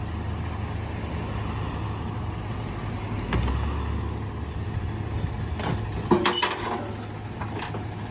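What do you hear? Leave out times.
Rear-loader garbage truck idling steadily, with knocks and clatter a few times as bins and trash are tipped into the hopper.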